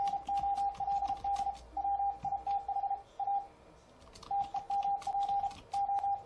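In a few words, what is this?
Morse code tone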